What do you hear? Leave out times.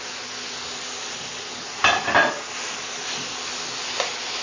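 Beef cubes searing in hot oil and butter in a stainless steel skillet.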